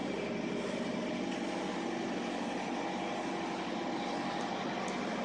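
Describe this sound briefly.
Steady running noise of a vehicle being driven, its engine and tyres heard from on board.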